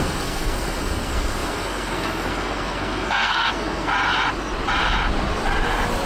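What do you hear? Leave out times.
Hidromek HMK 640 wheel loader's diesel engine running steadily under work.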